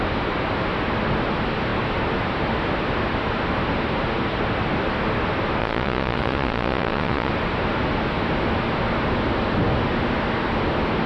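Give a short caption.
Loud, steady rush of airflow and propeller noise on the onboard camera of a radio-controlled P-51 Mustang model in low flight, with a faint steady hum underneath.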